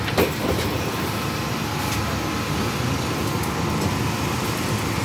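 Steady low hum of an EP2D electric train's equipment while it stands at a platform with its doors open, with a few light knocks as passengers step aboard.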